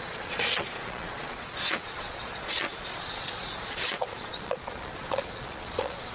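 Knife chopping a young banana stem against a bamboo slat: about five sharp chops roughly a second apart, then four lighter cuts.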